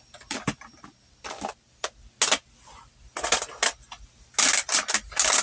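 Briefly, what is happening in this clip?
Small plastic makeup palettes and compacts clicking and clattering against each other as they are handled and set down in a pile, in several rapid bursts of clicks with short pauses between.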